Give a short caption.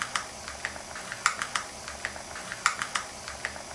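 Metal nurse's belt buckle clicking as its two halves are handled and fastened: sharp light clicks in small clusters of two or three, spread irregularly, over a low steady hum.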